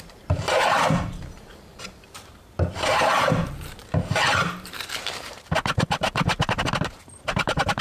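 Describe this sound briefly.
Hand plane cutting a wooden support piece: several long, separate rasping strokes.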